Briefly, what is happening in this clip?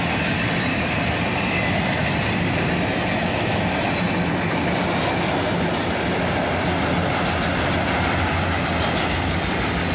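CSX freight train of autorack cars rolling past close by.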